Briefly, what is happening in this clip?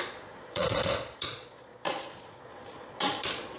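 A slotted metal spoon stirring diced zucchini, carrot and onion in a stainless steel pot, knocking against the pot in about ten sharp, irregularly spaced clinks.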